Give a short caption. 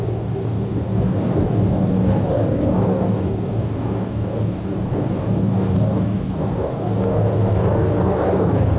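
Vought F4U Corsair's 18-cylinder Pratt & Whitney R-2800 radial engine and propeller droning steadily in flight, throttled back for a power-off stall.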